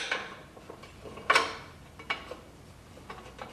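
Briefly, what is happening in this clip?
Metal clinks and clicks of parts and hand tools being fitted at the lower end of a Honda CB750's front fork leg.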